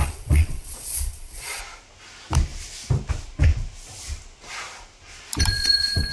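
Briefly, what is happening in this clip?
Dull thuds of hands and feet landing on a laminate floor during burpees, coming in quick groups of two or three, with breaths between.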